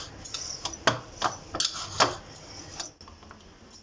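Hot rice-flour dough being mashed in a steel plate: irregular light clicks and taps of metal against the plate's rim and base, about seven in the first three seconds, then a few faint ones.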